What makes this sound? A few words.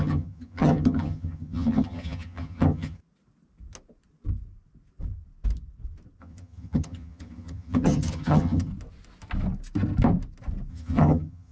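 thumps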